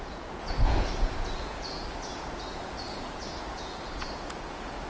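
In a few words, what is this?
explosion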